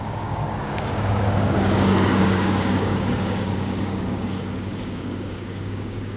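A motor vehicle passing by: a steady engine hum that swells to its loudest about two seconds in, then slowly fades.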